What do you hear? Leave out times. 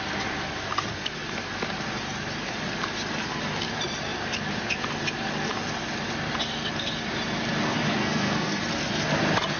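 Steady outdoor background noise of a tennis court between points: a spectator crowd murmuring over a constant hum, with a few scattered soft knocks.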